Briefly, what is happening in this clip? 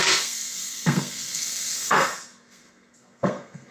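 Kitchen clatter as dishes and utensils are handled and set down on the counter, including a glass measuring jug.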